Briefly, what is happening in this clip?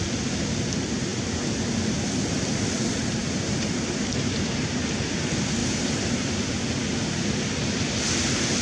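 Sea surf breaking and washing up over a pebble beach: a steady, loud rush of water.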